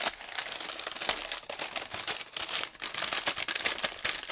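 Paper bag and tissue paper crinkling and rustling as hands open the bag and rummage inside, in irregular bursts.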